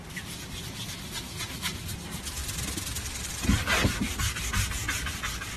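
Cloth and wax applicator pad rubbing paste wax into a bare wooden tabletop in quick repeated strokes. The rubbing is faint at first and gets louder about halfway through.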